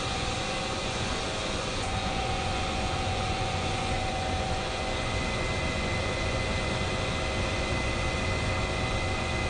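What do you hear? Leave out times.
Air handler's belt-driven centrifugal blower and its electric motor running steadily: a loud, even rush of moving air over a low rumble, with a few steady whining tones on top.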